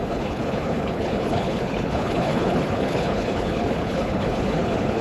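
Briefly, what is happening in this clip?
Steady low hum of an idling car engine heard from inside the stationary car's cabin.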